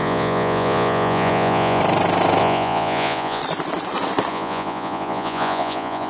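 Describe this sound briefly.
Small boat motor running steadily with a fast, even pulse.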